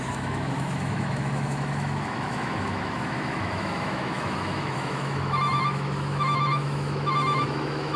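Truck engine running steadily. From about five and a half seconds in, a reversing alarm beeps at a steady rate, four times.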